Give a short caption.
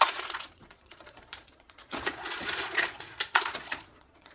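Brass 9mm cases and bullets rattling and clinking on a Hornady Lock-N-Load AP progressive press during reloading.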